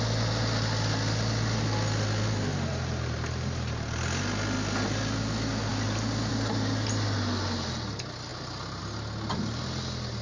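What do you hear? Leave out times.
Case 580 Super H backhoe loader's diesel engine running as the machine scoops, lifts and dumps dirt with its front bucket. Its note sags in pitch and recovers several times as the machine takes load.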